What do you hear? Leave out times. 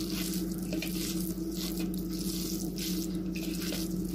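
Fingers mashing and kneading oily fried hilsa-tail bharta on a steel plate: faint, irregular wet squishes and crackles. A steady low hum runs underneath.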